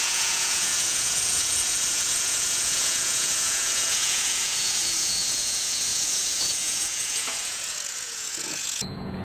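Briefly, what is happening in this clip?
Angle grinder with a cut-off wheel cutting through steel chain-link fence top-rail tubing: a loud, steady grinding of the wheel in the metal.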